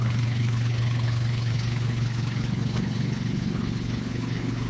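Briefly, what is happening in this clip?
AGT Industrial QK18RXS-C mini excavator's engine running steadily while the boom, arm and tracks are worked.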